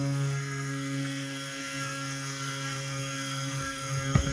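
Electric stick blender running submerged in cold-process soap batter, a steady motor hum, as the oil and lye mix thickens toward trace. A few knocks sound just before the motor cuts off near the end.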